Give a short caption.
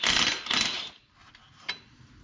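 Handheld cordless power tool spinning bolts in short bursts: three quick runs, a pause broken by a single click.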